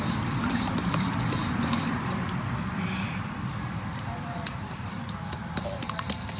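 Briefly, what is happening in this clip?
Hands patting and pressing a mound of wet sand, a scatter of soft irregular pats, over a low steady background rumble.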